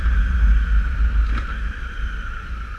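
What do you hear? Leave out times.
Honda Africa Twin CRF1000L motorcycle on the move: heavy wind rumble on the microphone over its parallel-twin engine.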